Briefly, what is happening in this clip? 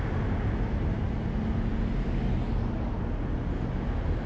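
Busy city street traffic.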